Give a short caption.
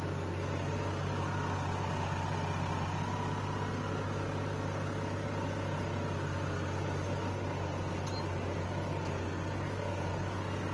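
Farm tractor's diesel engine running steadily under load while pulling a disc harrow, heard from the driver's seat in the cab.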